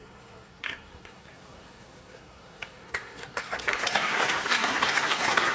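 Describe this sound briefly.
Snooker balls clicking together a few times as a shot plays out.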